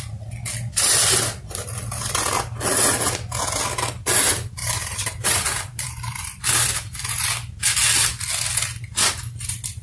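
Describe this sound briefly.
Scissors cutting through a sheet of paper: a long run of uneven snips, a few of them drawn out longer, fairly faint.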